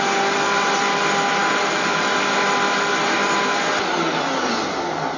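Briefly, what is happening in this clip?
Electric mixer grinder running in its small jar, grinding masala dry with no water added.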